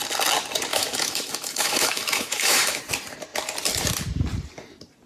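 Pokémon booster pack's foil wrapper crinkling and crackling as it is torn open by hand, with one sharp loud crackle near the middle. A soft low thump follows about four seconds in.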